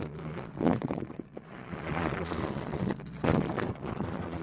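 Handling noise from a phone being moved around: rubbing and scraping on the microphone, with louder scrapes about a second in and again past three seconds, over a steady low hum.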